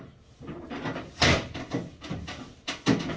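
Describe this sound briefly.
Household handling noise: cloth rustling mixed with irregular knocks and clatters.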